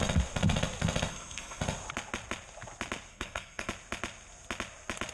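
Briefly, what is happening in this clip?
Paintball markers firing.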